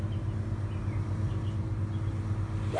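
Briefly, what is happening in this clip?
A golf swing with a 2-hybrid.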